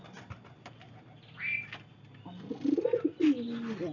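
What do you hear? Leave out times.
Domestic pigeons cooing.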